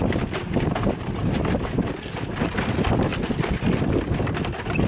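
Wind buffeting the microphone in irregular gusts, a rumbling, crackling rush.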